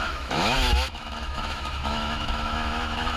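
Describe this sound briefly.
Two-stroke TM 250 EN enduro motorcycle engine, heard close from onboard, revving hard with repeated sharp rises and drops in pitch as the rider works the throttle and gears.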